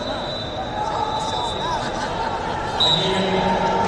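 Echoing hall din of a wrestling tournament, with coaches and spectators shouting from around the mats. About three seconds in, a short, sharp referee's whistle blast sounds as the action is stopped, and a loud sustained call sets in with it.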